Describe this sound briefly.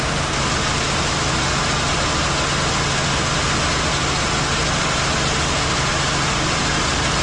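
Helicopter in flight: steady, loud rotor and engine noise with a low hum.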